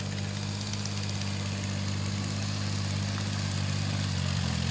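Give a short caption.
Kubota L4018 tractor's four-cylinder diesel engine running steadily while it pulls a tiller through wet mud, growing louder as it comes closer.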